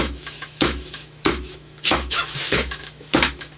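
Cardboard box slapped with the flat of the hand as a hand drum, a steady beat of low thumps about every two-thirds of a second.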